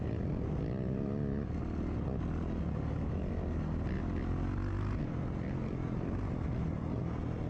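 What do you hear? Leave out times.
Yamaha YFZ450R quad's single-cylinder four-stroke engine running hard, its pitch rising and falling as the throttle is worked, heard close up from a camera mounted on the machine.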